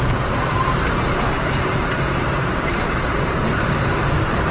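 Steady engine and tyre noise of a car driving along a road, heard from inside the cabin through a dashcam.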